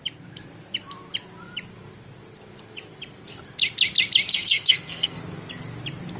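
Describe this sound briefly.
Cinereous tit (gelatik batu) singing.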